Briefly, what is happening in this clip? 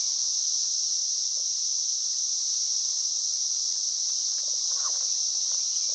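A steady, unbroken, high-pitched drone of an insect chorus, such as crickets or katydids.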